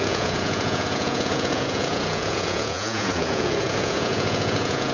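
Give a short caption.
Tuned F12R scooter's liquid-cooled Minarelli two-stroke engine, fitted with a Stage6 Sport cylinder kit, Dell'Orto 19 mm carburettor and non-homologated Stage6 Pro exhaust.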